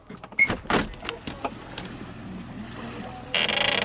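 Sharp clicks and knocks of a truck camper's door being unlatched and opened, loudest about a second in, then a short harsh rush of noise near the end.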